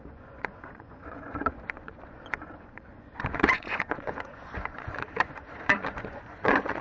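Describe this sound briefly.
Handling noise from fingers gripping and rubbing right over a small onboard camera's microphone: scattered clicks and scrapes.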